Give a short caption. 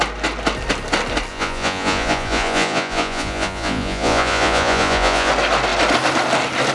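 Ice cubes and rock salt rattling and clattering inside a plastic zip-lock freezer bag that is being shaken hard by hand, in quick repeated shakes, to freeze the cream in the smaller bag inside into ice cream.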